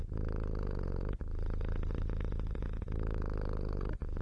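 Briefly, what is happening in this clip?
Domestic cat purring steadily.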